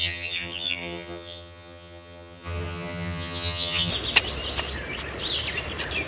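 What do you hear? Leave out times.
Small birds chirping repeatedly over the steady splash of water pouring from a miniature pump's outlet pipe.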